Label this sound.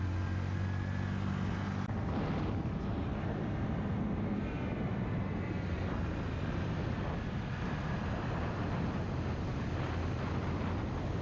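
ATV engine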